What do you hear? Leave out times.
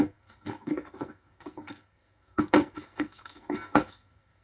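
Irregular short clicks, taps and knocks of small plastic pieces and packaging being handled in a cardboard box: the MacBook Air's white power adapter and its plug piece being picked up and set down, about ten small sounds with quiet gaps between them.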